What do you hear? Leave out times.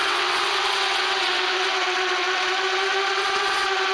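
Small quadcopter's brushless motors and propellers whining steadily, heard from the onboard camera. The pitch dips and wavers a few times as the throttle changes.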